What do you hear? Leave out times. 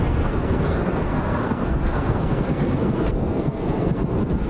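Strong wind buffeting the microphone in a loud, steady rumble.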